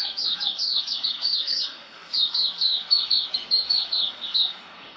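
Red-whiskered bulbul calling in two quick runs of short, sharp chirps, each note dropping in pitch, about four a second, with a brief pause between the runs.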